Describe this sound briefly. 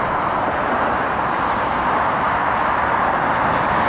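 Steady road traffic noise from cars and heavy lorries going by.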